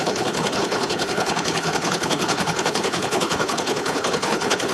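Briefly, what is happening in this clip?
Brother PE800 single-needle embroidery machine: a few separate clicks.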